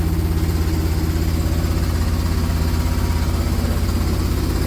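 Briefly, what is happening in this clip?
The engine of a 1975 International dump truck runs steadily at idle on its newly fitted Holley Sniper throttle-body fuel injection.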